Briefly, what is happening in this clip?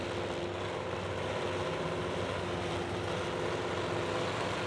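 Engines of several pickup trucks running together at a steady pitch over a broad rushing noise.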